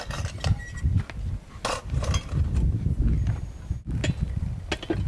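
Wind buffeting the microphone in a low, uneven rumble, with a few sharp clinks and knocks scattered through it.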